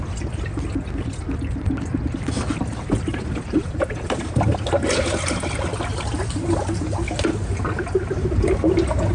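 Radiator coolant pouring and trickling down from a filling funnel into the radiator as the cooling system is refilled, with a couple of light clicks.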